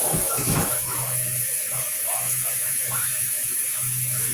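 Water running steadily from a tap, an even hiss with a low hum underneath. Two light knocks come within the first second.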